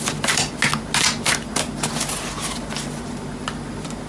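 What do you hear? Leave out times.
A deck of tarot cards being handled by hand.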